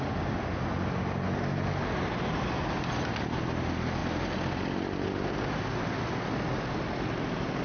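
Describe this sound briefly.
Street traffic: vehicle engines running and passing steadily.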